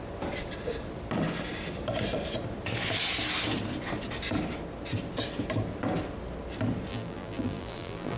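Carved wooden plates handled on a wooden tabletop: several faint light knocks of wood on wood, with a brief scraping rub about two and a half seconds in as a plate is slid into place.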